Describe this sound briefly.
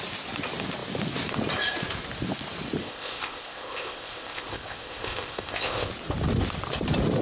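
Footsteps and rustling through tall grass, with scattered small clicks and knocks and no steady rhythm.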